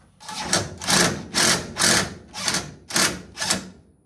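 Cordless drill/driver running in short trigger bursts, about two a second, driving a fastener into the wooden floor panel of the trunk.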